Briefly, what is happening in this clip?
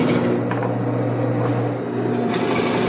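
Industrial sewing machine stitching fabric in two runs.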